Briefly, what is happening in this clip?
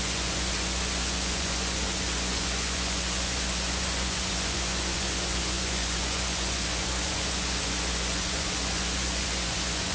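Steady static hiss with a constant low hum underneath, unchanging throughout; no singing or organ is heard.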